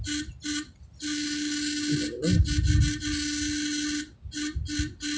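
Electric-fishing shocker buzzing as it is keyed on and off: two short bursts, then a steady stretch of about three seconds, then four quick bursts near the end.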